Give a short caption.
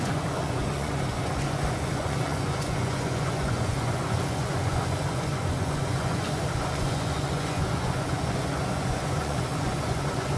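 A loud, steady mechanical drone with a low hum, unchanging throughout.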